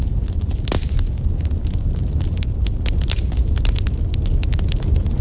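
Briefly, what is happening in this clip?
Wood logs burning in a fireplace, crackling with irregular sharp pops over a low steady rumble.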